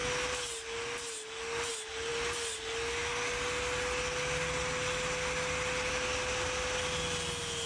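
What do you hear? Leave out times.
Electric angle grinder running with a steady whine while its disc grinds a piece of water buffalo horn with a gritty hiss.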